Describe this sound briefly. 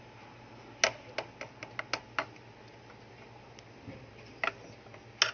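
Irregular sharp clicks and taps of a screwdriver working the plastic stopper and print-head carriage inside an opened Epson L120 inkjet printer, pushing to free the print head from its capping station.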